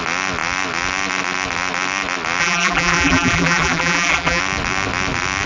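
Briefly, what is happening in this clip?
Clanford Clan 0.48 cc model diesel engine with a 7x4 nylon propeller being hand-flipped, giving scattered pops and a brief sputter.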